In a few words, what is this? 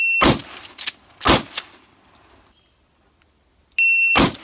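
shotgun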